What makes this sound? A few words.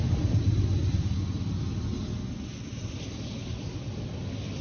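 freight train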